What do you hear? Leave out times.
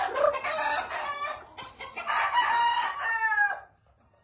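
Gamefowl roosters crowing again and again, some crows overlapping, with clucking in between.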